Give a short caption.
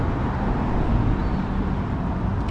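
Road traffic crossing a concrete highway bridge: a steady rumble of tyres and engines.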